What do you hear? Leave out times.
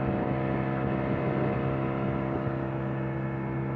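Small boat's motor running steadily at cruising speed, an even drone that holds the same pitch throughout.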